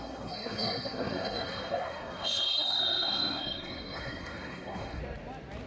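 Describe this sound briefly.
Basketball game on a hardwood gym floor: a ball bouncing, sneakers squeaking and background chatter.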